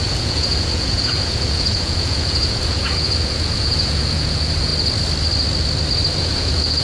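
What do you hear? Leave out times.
An insect's high, steady trill, pulsing quickly and evenly throughout, with a faint low rumble underneath and an occasional soft click.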